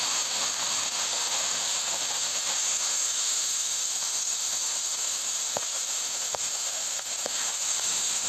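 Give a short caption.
Trout pieces frying on a hot iron sac griddle: a loud, steady sizzle and hiss, with a few sharp crackling pops scattered through it.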